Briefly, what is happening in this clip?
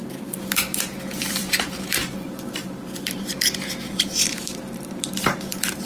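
Sealed lid being peeled and torn off a small plastic toy tub by hand.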